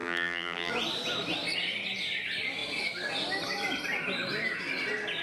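Caged white-rumped shamas singing at once: a dense, overlapping chorus of quick whistled and chattering phrases that runs without a break.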